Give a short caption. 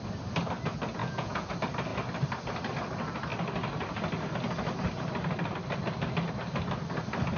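Wooden roller coaster train running on its track: a steady rumble with rapid, continuous clacking of the wheels over the rails.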